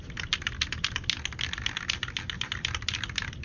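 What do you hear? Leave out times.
Mixing ball rattling inside a Rust-Oleum Rust Reformer spray can as the can is shaken hard.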